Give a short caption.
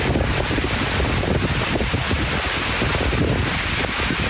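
Steady rain falling.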